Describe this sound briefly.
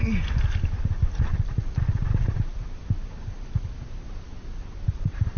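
Irregular low thumps and rubbing as hands and clothing handle gear against a chest-mounted camera.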